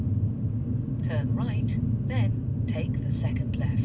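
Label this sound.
car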